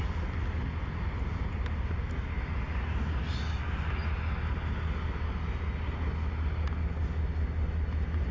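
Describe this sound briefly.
Passenger train led by the Alco 0-6-0 steam locomotive CNJ 113, rolling along with a steady low rumble and scattered clicks, heard from a vehicle pacing alongside it.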